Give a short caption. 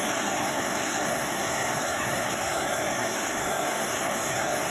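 MAP gas hand torch burning with a steady, even hiss, its flame heating a small O-1 tool-steel blade up to hardening heat for a quench.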